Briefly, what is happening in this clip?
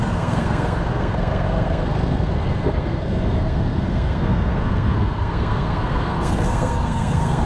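Motorcycle engine running steadily while the bike is ridden along at a constant pace.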